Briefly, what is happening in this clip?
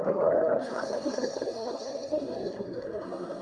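Scuba diver's regulator breathing recorded underwater.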